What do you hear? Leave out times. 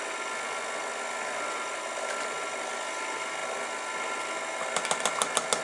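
KitchenAid stand mixer motor running steadily on low speed, its beater turning through a stiff cream cheese batter.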